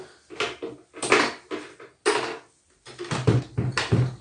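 Clicks and knocks of hands working on an embroidery machine's head and covers as it is being taken apart, with a run of heavier knocks near the end.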